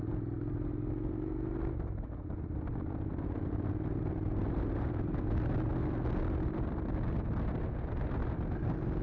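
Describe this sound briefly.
Honda NC700's parallel-twin engine running under way on a gravel track.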